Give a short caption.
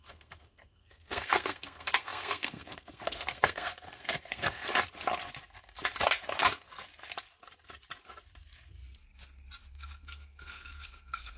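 Hot Wheels blister-card package being opened by hand: plastic crinkling and card tearing in a dense run of clicks and rustles.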